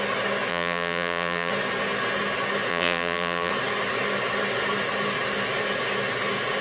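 Electric stand mixer running with its wire whisk, beating egg whites and sugar into meringue: a steady motor whir with a low hum, and one light click about two and a half seconds in.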